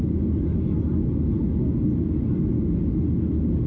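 Steady cabin noise of a Boeing 737-800 in flight: the CFM56-7B engines and airflow make an even, low rumble that does not change.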